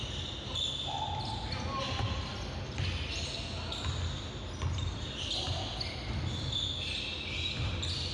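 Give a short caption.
Indoor basketball game: a basketball bouncing repeatedly on a hardwood court amid players' shouts, echoing in a large gym.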